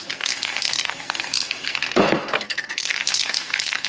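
Aerosol spray paint cans hissing in short, uneven bursts as paint is sprayed onto paper, with a fuller, louder burst about two seconds in.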